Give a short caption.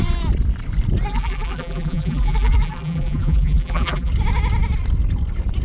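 Goats or sheep of a flock bleating, several quavering calls one after another, some overlapping, over a steady low rumble.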